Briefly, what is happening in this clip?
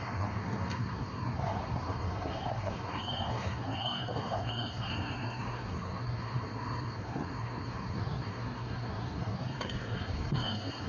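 Origami paper being handled and creased, against a steady insect-like buzz and short runs of bird chirps in the background.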